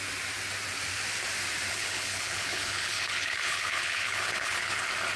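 Chopped onions frying in hot ghee, a steady sizzle that grows louder about three seconds in as tomato and ginger puree is scraped into the pan.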